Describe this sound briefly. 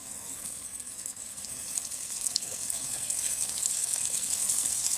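Marinated chicken pieces sizzling in hot oil in a kadhai. The sizzle grows steadily louder as more pieces are laid in.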